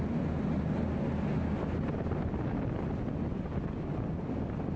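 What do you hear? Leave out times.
A boat under way at speed: its engine drones steadily under the rushing of its bow wave and wake along the hull, with wind buffeting the microphone.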